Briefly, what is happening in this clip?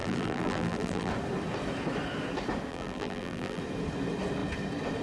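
GWR 57xx pannier tank steam locomotive passing close at work.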